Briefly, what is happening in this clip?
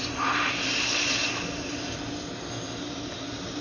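Dental suction running at the patient's mouth: a steady hiss of drawn air.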